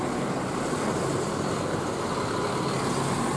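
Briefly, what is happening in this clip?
Mercedes-Benz OF 1526 coach's six-cylinder diesel engine running steadily at low speed as the bus drives slowly past.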